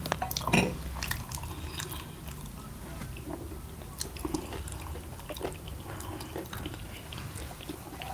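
Chewing of samosa, with soft mouth smacks and small scattered clicks, over a low steady hum.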